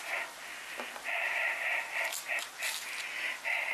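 A person breathing close to the microphone in short, irregular puffs, with a couple of faint clicks.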